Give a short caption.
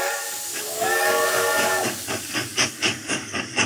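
Steam locomotive: a burst of hissing steam, two short whistle blasts.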